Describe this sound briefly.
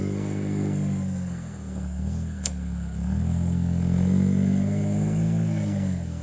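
Petrol John Deere Gator utility vehicle driving over rough ground.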